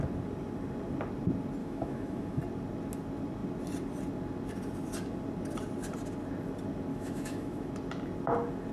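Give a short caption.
Kitchen knife cutting the hard skin off a butternut squash on a chopping board: irregular sharp cuts and knocks.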